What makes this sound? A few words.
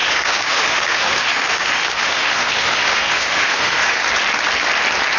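applause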